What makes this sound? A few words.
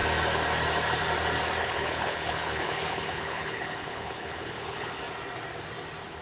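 vehicle engine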